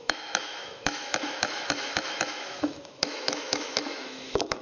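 A hammer striking the nose housing of an old starter motor to knock the housing off the motor body. There are about fifteen sharp blows with a brief metallic ring, in quick runs of about four a second. The housing seems to want to go, but something is holding it.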